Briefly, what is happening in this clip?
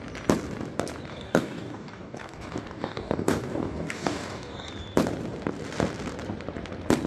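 Many fireworks and firecrackers going off from many places at once.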